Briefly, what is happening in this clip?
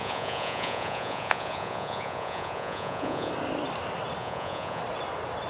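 Bird chirping outdoors.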